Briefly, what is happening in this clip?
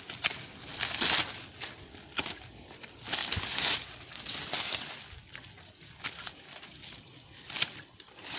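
Grapevine leaves and shoots rustling and tearing as they are stripped from the branches, in irregular bursts with a few short sharp clicks.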